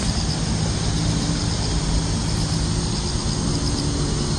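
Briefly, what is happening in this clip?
Insects buzzing and chirring among grass and shrubs.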